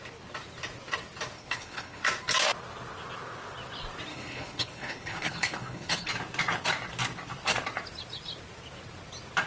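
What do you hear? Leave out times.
Small electric motor of a geared mechanism humming steadily.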